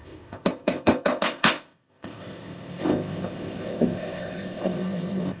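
A rapid run of about six sharp knocks on a plywood table top, about five a second, as it is worked into place on its plywood frame. After a short break, a steady low hum with background noise follows.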